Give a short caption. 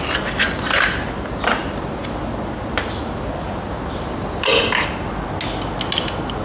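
Scattered metal clicks and clinks of a spark plug socket and extension being handled and fitted down into a spark plug well.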